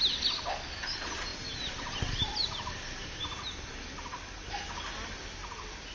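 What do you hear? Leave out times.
Birds chirping outdoors.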